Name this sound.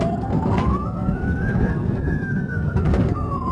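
police siren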